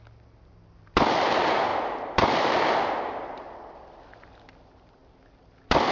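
Kahr CW40 .40 S&W pistol firing three shots: two about a second apart early on, then a third after a pause of about three and a half seconds near the end. Each sharp bang is followed by a long echo.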